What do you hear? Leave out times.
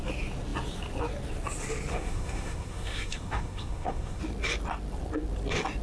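Close-miked eating sounds: wet chewing, lip smacks and mouth clicks from eating spicy meatball soup with noodles, with breathy sniffs from the chili heat.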